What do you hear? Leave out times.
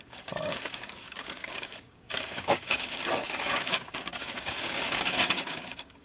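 Tissue wrapping paper, printed like old newspaper, rustling and crinkling as it is handled, with two brief pauses.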